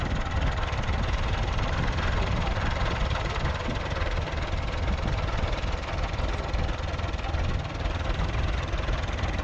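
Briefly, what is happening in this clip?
Engine of farm machinery running steadily, with its strongest sound at the low end.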